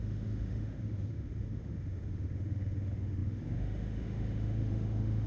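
An engine running steadily: a low, even hum that grows a little louder near the end.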